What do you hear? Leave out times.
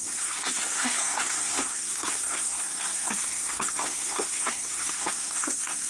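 A German shepherd wading through a shallow rocky stream, its legs making many small, irregular splashes and sloshes in the water. A steady, high-pitched insect drone runs underneath.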